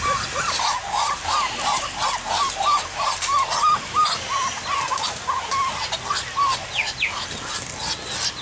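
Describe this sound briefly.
Short, high-pitched animal calls.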